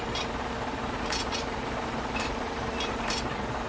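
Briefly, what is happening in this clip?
Small electric motor and gearbox of a toy grapple crane whirring steadily, with scattered sharp clicks and knocks as the grapple handles the small logs.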